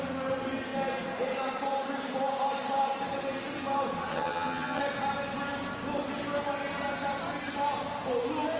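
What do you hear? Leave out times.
Race commentary over an arena public-address system, the voice echoing and unclear in the large hall, over a steady tonal background.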